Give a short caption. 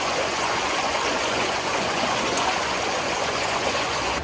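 Shallow stream running over rocks: a steady rush of water.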